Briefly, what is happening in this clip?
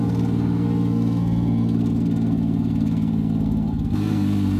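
Mk3 Toyota Supra with a swapped-in 2JZ straight-six engine being driven.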